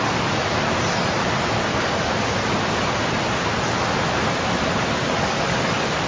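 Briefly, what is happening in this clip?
Steady rush of water pouring from a concrete drain outlet into a ditch, an even hiss at a constant level throughout.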